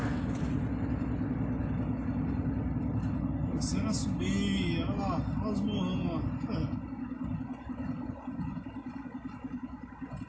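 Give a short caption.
Heavy truck's engine droning steadily as heard from inside the cab while driving on the highway.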